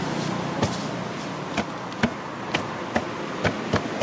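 Macaques scrambling on dry leaf litter and dirt: a string of sharp, irregular crackles and clicks, about eight in a few seconds, over a light background hiss.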